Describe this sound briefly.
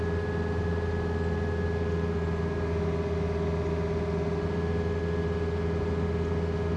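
Excavator's diesel engine running steadily, a constant hum with a steady whine over it.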